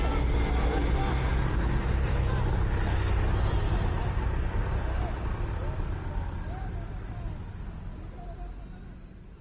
bangalor, cricket field
sunday afternoon, near a sandy field that is used for cricket play. about 5 amateur teams playing parallel the national indian game.
international city scapes - social ambiences and topographic field recordings
Karnataka, India, February 2011